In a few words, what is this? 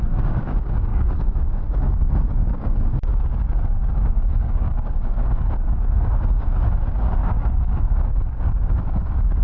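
traffic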